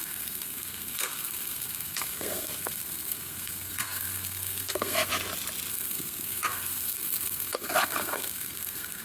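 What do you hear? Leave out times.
Sausages in curry sauce sizzling in a metal frying pan.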